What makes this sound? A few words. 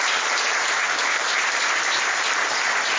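applause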